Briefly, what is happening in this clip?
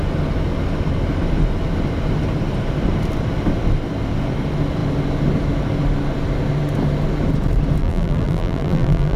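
Car cabin noise while driving on a paved road: a steady low rumble of engine and tyres.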